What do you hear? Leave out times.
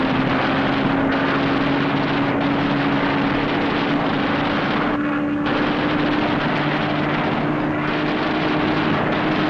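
Propeller fighter plane's piston engine running hard, its drone rising slowly in pitch over a dense rushing noise. The rush briefly thins out a few times.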